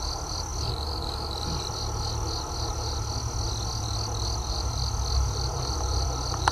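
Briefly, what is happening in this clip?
Insects calling outdoors: a continuous high, rapidly pulsing chirr over a steady high-pitched whine.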